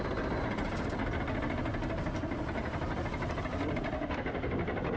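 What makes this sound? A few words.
diesel engine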